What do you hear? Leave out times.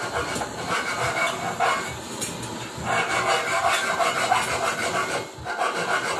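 Hand-held gas torch burning with a steady hiss.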